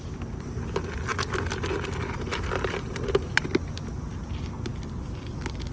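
White-tailed deer buck eating close up with its muzzle in a bucket: a run of quick chewing clicks, thickest between about one and four seconds in.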